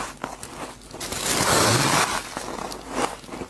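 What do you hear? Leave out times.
Close-up crunching of a person biting off and chewing chunks of freezer frost.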